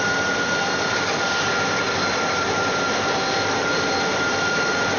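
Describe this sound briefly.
Pacific National BL class diesel locomotive BL32 shunting grain hopper wagons at low speed, with a steady high whine of several tones that drift slightly in pitch, over a low running noise.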